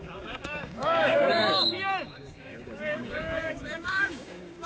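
Men's voices shouting and crying out on an amateur football pitch as a player is taken down in a tackle, loudest about a second in, with further shouts near the end.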